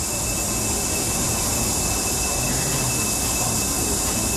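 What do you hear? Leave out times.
Freight cars of a manifest train rolling past with a steady rumble of wheels on rail.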